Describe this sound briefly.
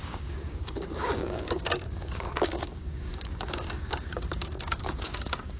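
Clicks and clatter of a hard fishing-rod case being opened and the rods inside handled, over a steady low rumble of wind on the microphone.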